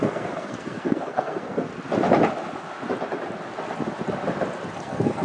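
Wind gusting across the microphone over choppy water lapping and slapping against concrete pier pilings, an uneven rush with irregular surges.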